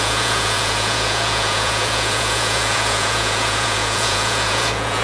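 Oxy-fuel cutting torch with a rivet gouging tip hissing steadily as its cutting oxygen washes the heated head off a rivet, over a steady low hum. The high hiss drops off about four and a half seconds in.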